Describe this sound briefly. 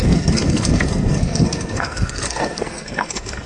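Mountain bike's knobby tyres rolling fast over a dirt and gravel trail: a steady crunching rumble broken by many sharp clicks and knocks as the bike rattles over the ground.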